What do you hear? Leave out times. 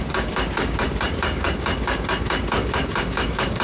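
Excavator-mounted hydraulic breaker hammering rock with rapid, evenly spaced blows, over the steady low rumble of the diesel engines.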